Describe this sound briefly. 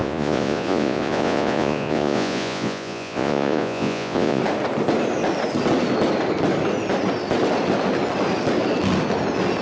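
A continuous barrage of New Year's fireworks: dense crackling and bangs overlapping without a break.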